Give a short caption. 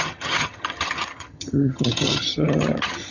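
Small plastic Lego bricks clattering and clicking against each other as a hand rummages through a loose pile and parts bins, in several bursts.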